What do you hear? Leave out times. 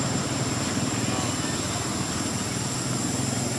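Steady low engine hum running throughout, with a faint outdoor hiss.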